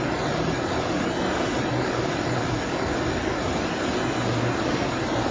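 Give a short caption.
Handheld gas-canister blowtorch burning with a steady rushing hiss, its flame played over faded black plastic scooter trim to heat-darken it.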